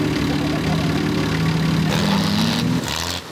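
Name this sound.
car engine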